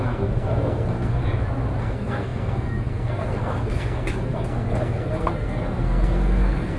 Guiyang St., Wanhua Dist., Taipei City - Traditional markets
Taipei City, Taiwan, 3 November 2012